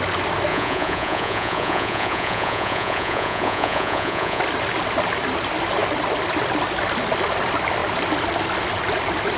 Leona Heights park creek, towards the end of trail ---- Oakland
flat part towards the end of trail in Leona canyon, water just slowly floats down, before it gains the speed